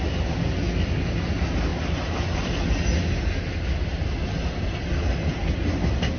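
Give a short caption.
Long freight train's cars rolling past close by: a steady rumble with the clickety-clack of steel wheels over the rail joints.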